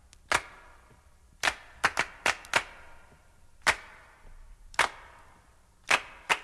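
Handclaps playing alone in a syncopated pattern that repeats about every two seconds, each clap sharp with a short echo: the clap intro of a disco-funk recording, before the band comes in.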